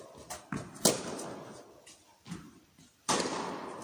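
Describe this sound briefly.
Tennis rally.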